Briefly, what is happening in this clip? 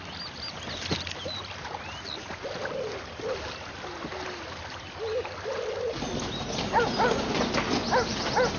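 Hooves of a pair of horses drawing a carriage clip-clop along a dirt track.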